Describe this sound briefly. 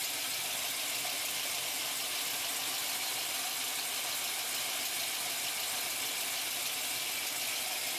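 Pontiac GTO's LS2 V8 idling steadily, heard from beneath the car, with a ticking over the engine note. The tick is louder than the valve-train tick of its larger cam, and the owner has found no exhaust leak to explain it.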